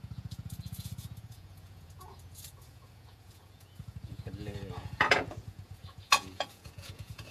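Wooden pestle pounding in a clay mortar: a few sharp knocks about four and a half and six seconds in, the loudest sounds. Before them a low, fast pulsing drone comes and goes, with a short call near the middle.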